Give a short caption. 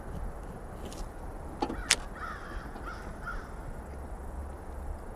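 Crows cawing faintly.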